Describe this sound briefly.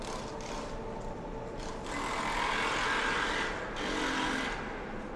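Street traffic with a large road vehicle passing close: several short hisses.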